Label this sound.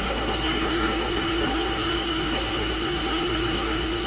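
air compressor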